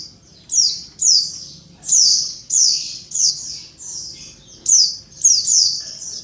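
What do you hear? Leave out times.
A female white-eye (pleci) calling noisily and without let-up, in short high-pitched notes grouped in quick runs of two to four. These are the calls a female gives to summon a male, used here as a lure to get males singing.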